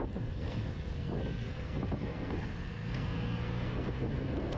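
Yamaha motorcycle's engine running at a steady cruise, heavily mixed with wind buffeting the rider-mounted microphone; the engine note settles into a steady low hum about halfway through.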